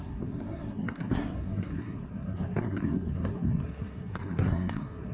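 Fireworks going off in the neighbourhood: sharp pops and bangs at irregular intervals, the loudest about three-quarters of the way through, over a steady low rumble.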